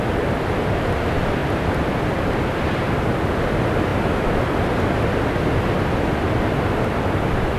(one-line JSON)
{"title": "neoscenes: wind in the pines", "date": "2011-12-18 18:00:00", "latitude": "40.04", "longitude": "-105.38", "altitude": "2150", "timezone": "America/Denver"}